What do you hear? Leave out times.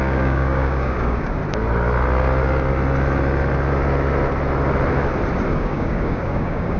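Scooter engine running steadily while the scooter is ridden at speed.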